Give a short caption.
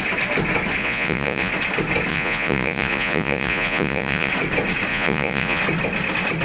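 Old slow-running tugboat diesel engine, rated at 60 horsepower at 250 turns per minute, running steadily at an even rhythmic beat.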